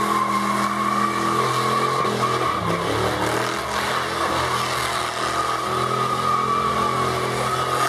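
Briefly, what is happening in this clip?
A car's engine held at high revs in a burnout, its spinning rear tyres squealing against the pavement.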